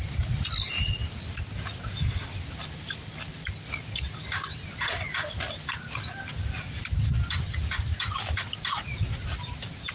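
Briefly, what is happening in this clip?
Eating sounds: scattered small clicks and taps as food is picked from a bowl by hand and eaten, with irregular low thumps.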